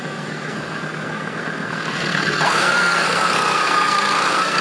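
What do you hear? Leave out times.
Land Rover engine idling steadily while an electric Warn winch lowers a vehicle on its line.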